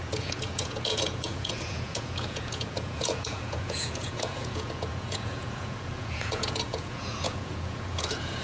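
Lego bricks being pressed together and handled: scattered faint plastic clicks and snaps, a few close together at a time, the sharpest about three seconds in.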